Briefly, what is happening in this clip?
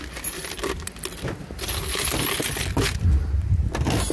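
Loose metal screws, bolts and washers jangling in a clear plastic jar as a hand rummages through them, in several separate bouts of rattling.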